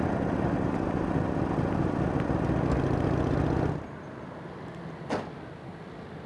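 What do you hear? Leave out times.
Motorcycle engine running under way, heard on board with the rumble loud and steady.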